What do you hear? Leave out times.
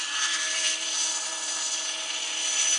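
Radio-controlled model helicopter in flight, a steady high whine from its motor and spinning rotor that swells and fades as it moves about.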